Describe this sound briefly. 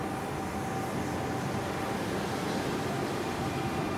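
Electric multiple unit pulling out of the station and moving away: rolling noise with a steady whine from its electric traction, fading as it recedes.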